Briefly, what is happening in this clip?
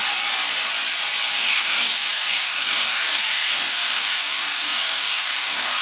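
Overhead-drive sheep shearing handpiece running steadily as its comb and cutter clip through a ram's fleece.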